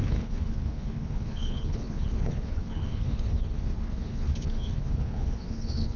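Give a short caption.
Small songbirds chirping now and then with short high calls.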